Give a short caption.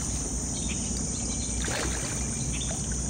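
Steady high chorus of insects, crickets, over a low steady rumble, with a few short knocks and splashes scattered through it.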